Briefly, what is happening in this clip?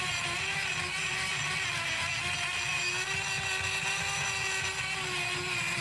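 Dremel-type rotary tool grinding rust off the pad seats of a rusty brake caliper bracket: a steady high motor whine over a gritty scraping that dips and recovers as the bit bears on the metal.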